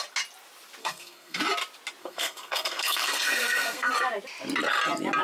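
Cutlery and dishes clinking during a meal: a few separate sharp clinks, then busier clatter from about two and a half seconds in, with voices talking over it.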